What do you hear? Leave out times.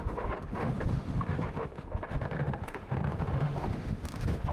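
Gloved hands handling car wiring and a rubber door cable boot: irregular rustling, rubbing and small crackles.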